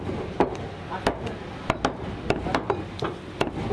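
Butcher's cleaver chopping beef on a wooden chopping block: a run of sharp chops, about three a second at an uneven pace.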